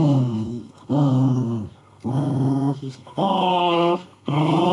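A corgi growling in a run of five short, pitched growls, each under a second and several sliding down in pitch, as it snaps at the hand brushing it.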